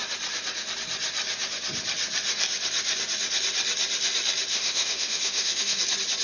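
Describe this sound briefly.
Protein muesli rattling and rasping inside a canister that is shaken in quick, even strokes to sprinkle it over a pancake.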